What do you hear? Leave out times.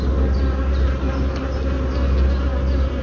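Honeybees buzzing as a steady hum from a brood frame crowded with bees lifted out of the open hive.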